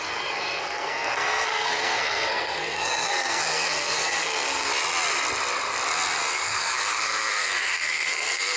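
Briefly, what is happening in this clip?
Electric motor and propeller of a Fun Cub radio-controlled plane whining in flight.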